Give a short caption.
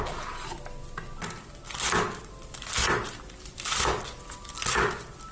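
Chef's knife chopping iceberg lettuce on a wooden cutting board.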